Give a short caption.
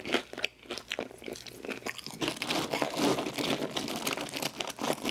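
A person biting and chewing crispy fried food (chicken nuggets and fries) close to the microphone.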